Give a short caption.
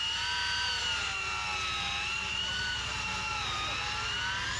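Handheld electric circular saw ripping lengthwise along a wooden board, its high motor whine sagging and recovering in pitch as the blade takes the load.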